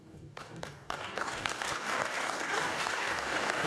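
Theatre audience applauding, starting suddenly about a second in and carrying on steadily.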